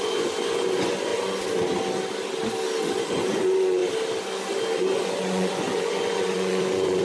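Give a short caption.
Hoover Elite Rewind upright vacuum cleaner running steadily, its motor giving a constant whine over the rush of suction as it is pushed across hard floors.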